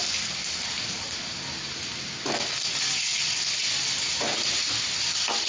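Boiled potato pieces sizzling in hot mustard oil with a cumin-seed tempering in a wok. The sizzle flares up sharply several times as more pieces are dropped in, and grows louder through the second half. Near the end a wooden spatula starts pushing the potatoes around.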